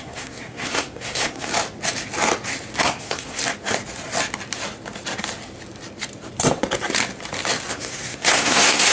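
Scissors cutting through a cardboard mailer in a series of short, uneven snips and crunches. Near the end comes a longer tearing rasp as the cut flap is pulled open.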